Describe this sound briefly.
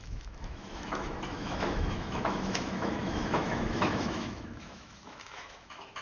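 Sliding barn door rolling along its aluminium-angle track on home-built pulley rollers, with its plywood-disc guide running in an aluminium channel at the bottom.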